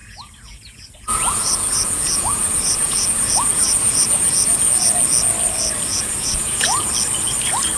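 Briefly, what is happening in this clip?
Insects and birds in marshland.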